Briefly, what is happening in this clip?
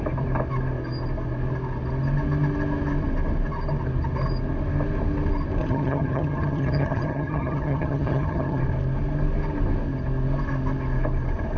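Side-by-side UTV engine running at low, varying throttle, its pitch rising and falling gently as the machine crawls over a rocky dirt trail. Frequent short rattles and knocks come from the vehicle jolting over the bumps.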